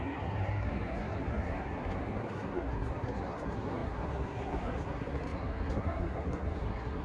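Steady outdoor roar of city traffic, an even rushing noise with no distinct events.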